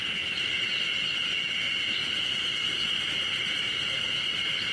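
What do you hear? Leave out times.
Steady high-pitched shrill of insects in summer forest, holding one even pitch throughout, with faint short chirps scattered above it.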